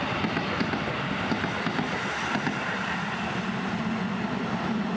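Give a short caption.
Shin-Keisei electric commuter trains passing on the track.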